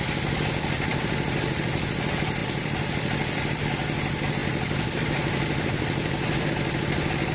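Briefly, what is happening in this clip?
Large sawmill band saw ripping lengthwise through a teak log: a steady machine drone from the saw and its drive, with the blade cutting throughout.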